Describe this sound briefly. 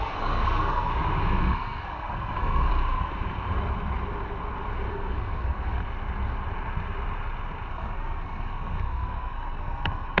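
Motorcycle on the move.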